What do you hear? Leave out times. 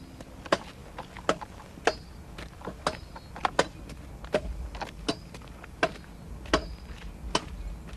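Footsteps of several people walking through dry scrub.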